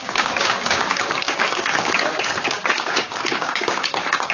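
Applause: a group of people clapping.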